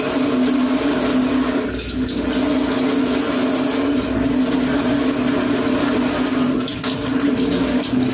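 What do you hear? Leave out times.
Tap water running steadily into a sink, over a steady hum.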